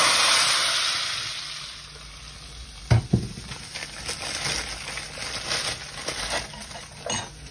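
Hot oil with fried garlic (a tadka) poured into a pot of masoor and moong dal, sizzling loudly and fading over about two seconds. About three seconds in come two sharp knocks, then scattered clicks and scraping as the dal is stirred with a wooden spoon.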